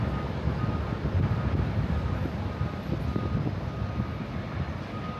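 Airport apron noise: distant jet aircraft engines making a steady low rumble, with a faint thin whine that comes and goes, and wind gusting on the microphone.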